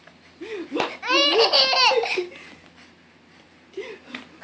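Baby laughing in two bouts of high-pitched giggles: a run of quick laughs about a second in lasting about a second, then another starting near the end.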